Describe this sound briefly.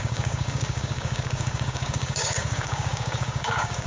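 A metal spatula clinks and scrapes against a wide cooking pan a few times as bopis is stirred, over the steady low, rapid throb of a small engine running.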